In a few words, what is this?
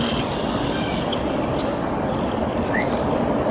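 songbird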